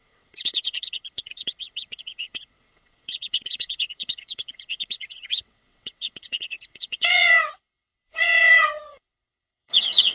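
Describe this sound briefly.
Young chicks peeping.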